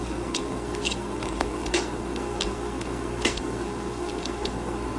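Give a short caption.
Small detail carving knife cutting into a wood block by hand: irregular faint clicks and snicks as the blade bites and chips come away, over a steady low hum.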